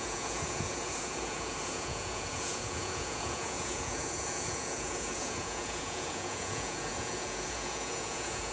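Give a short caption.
Steady, continuous noise of a motor-driven machine or power tool running, with a high whine on top.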